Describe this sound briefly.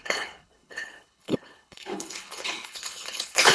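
Kitchen clatter: a string of knocks and clinks of dishes and utensils on the counter.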